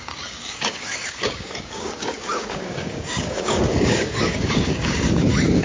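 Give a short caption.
Electric radio-controlled monster trucks driving on asphalt.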